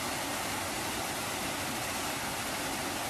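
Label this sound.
water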